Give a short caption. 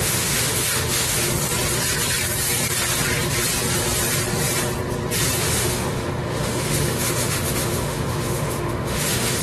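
Hands rubbing and squeezing shampoo lather through wet hair: a soft, irregular squishing and rustling that eases off briefly a few times, over a steady low hum.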